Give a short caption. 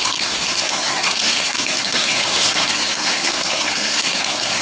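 Coconut-milk sauce of a chicken Bicol Express simmering in a pan, bubbling steadily with many small pops. It is being boiled down until about half the liquid is left.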